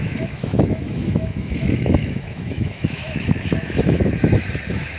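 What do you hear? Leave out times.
Wind buffeting a phone microphone in gusts, an uneven low rumble that rises and falls.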